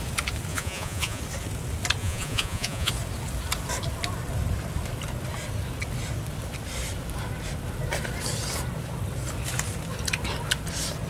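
Close-up eating sounds: scattered sharp clicks and smacks as bamboo sticks pick grilled meat off a stone slab and the meat is chewed.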